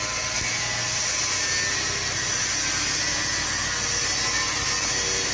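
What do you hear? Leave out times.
Stick-welding arc crackling and hissing steadily on thin-walled steel tubing, as the electrode fills a burn-through hole.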